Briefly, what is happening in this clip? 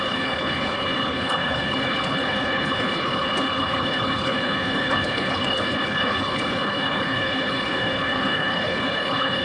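Wire-feed motor of a Multipro MIG-MAG 200G-SP MIG welder running steadily at full speed, a constant whine with no change in pitch, as it pushes solid welding wire through the torch cable to thread it to the tip.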